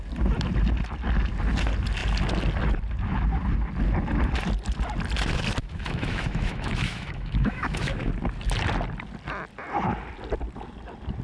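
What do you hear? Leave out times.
Sea water sloshing and splashing around a waterproof action camera at the surface.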